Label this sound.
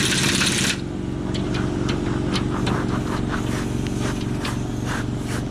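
impact wrench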